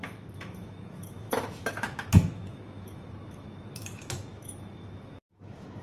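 Light metallic clicks and clinks of kitchenware, a cluster of them with one louder knock about two seconds in and a few more about three and a half seconds in; the sound drops out briefly near the end.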